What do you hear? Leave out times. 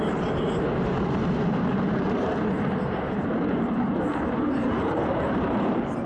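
Sukhoi Su-57 twin-engine fighter jet flying an aerobatic display, with loud continuous jet noise.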